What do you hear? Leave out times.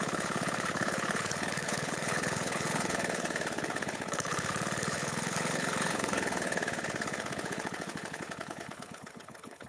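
Small single-cylinder diesel engine on an irrigation water pump, hand-cranked into life.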